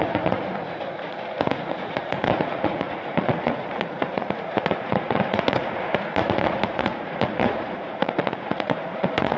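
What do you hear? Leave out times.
Fireworks display.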